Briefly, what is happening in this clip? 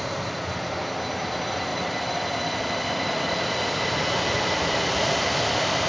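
São Paulo Metro Line 2 train at an underground platform, running with a steady low hum.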